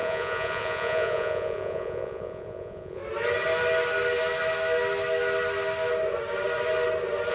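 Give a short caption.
Steam locomotive's chime whistle sounding a chord of several steady tones, loud, in long blasts.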